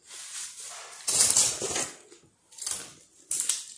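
Close-up eating sounds: chewing a shawarma wrap, with a few short bursts of noise as the wrap and its paper are handled, the loudest about one and a half seconds in.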